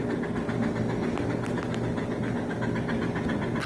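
German Shepherd puppy panting softly, with a few sharp clicks about one and a half seconds in and a brief rustle near the end.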